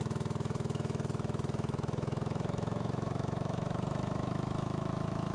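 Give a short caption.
Predator 212 Hemi single-cylinder engine with a header pipe, fitted with a stock Tillotson 212 cam and 22-pound valve springs, running on a minibike just after starting.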